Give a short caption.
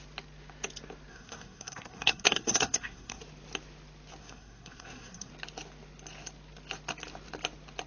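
Small steel parts clicking and clinking by hand as 6 mm Allen screws and brass spacer bushes are fitted through a clamp and started into a steel drill-holder plate.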